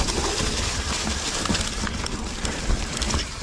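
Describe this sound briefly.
Mountain bike, a Specialized Enduro, rolling over a rough trail: a constant clatter and knocking of the bike and tyres over rocks and roots, with a steady low rumble underneath.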